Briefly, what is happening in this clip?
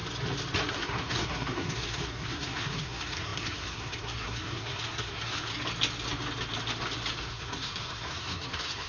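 Tractor engine running steadily under load while it drives a TSR 210 stone burier, with a dense, irregular clatter of stones and clods hitting the machine's rotor and metal frame. The sound slowly fades as the tractor moves away.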